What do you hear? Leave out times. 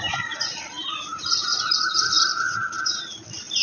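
Dry red dirt crumbling and crunching as hands squeeze and break it, with powder trickling back down. Birds chirp throughout.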